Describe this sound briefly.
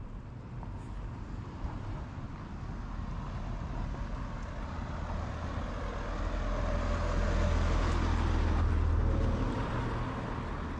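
A motor vehicle passes by on a nearby road.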